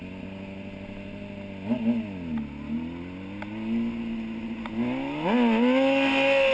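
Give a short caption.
Stunt motorcycle's engine heard from a camera on the bike.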